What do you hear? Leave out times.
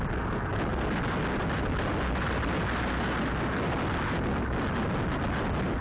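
Wind buffeting a bicycle-mounted action camera's microphone at racing speed, a loud steady rushing noise with road and tyre hum underneath.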